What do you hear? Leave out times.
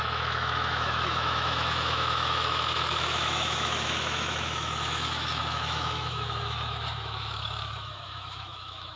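Fiat 480 tractor's diesel engine running steadily as it pulls a tillage implement through the field.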